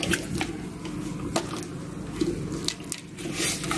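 Thin plastic water bottle crinkling and nylon bag fabric rustling as the bottle is handled against the backpack, in many short, irregular crackles.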